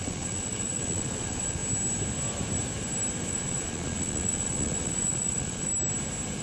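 Steady running noise of a sightseeing boat under way: engine drone mixed with the rush of water and wind, with a thin steady high whine on top.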